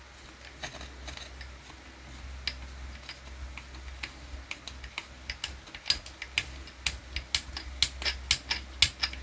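Light, irregular clicks of a hex driver being turned by hand, driving a small machine screw into the shock-tower brace of an RC car chassis. The clicks are sparse at first and come faster, about two to three a second, in the second half.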